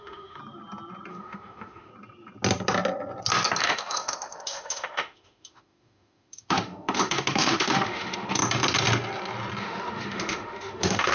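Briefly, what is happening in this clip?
Several marbles rolling around a plywood spiral marble-run track, clattering against its walls and each other in bursts.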